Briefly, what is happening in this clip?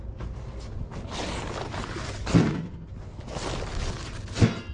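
Shrink-wrapped 24-packs of plastic water bottles being lifted and stacked: the plastic wrap crinkles and crackles in spells, with several thuds as the cases are set down.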